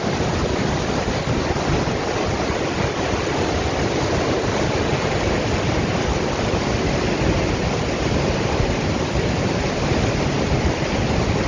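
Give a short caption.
Mountain stream pouring through a narrow rock chute as a small waterfall.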